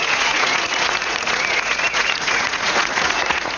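Audience applauding: many hands clapping at a steady level.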